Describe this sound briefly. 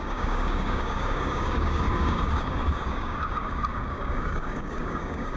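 Racing go-kart engine heard onboard at speed, its pitch rising and falling with the revs through the corners.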